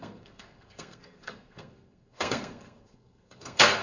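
Stainless steel control panel of a gas range being fitted back onto its front brackets: light metal clicks and taps, then two louder clunks, one about halfway through and the loudest near the end.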